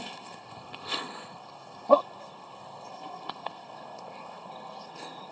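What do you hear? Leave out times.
A golf iron striking a ball off the tee.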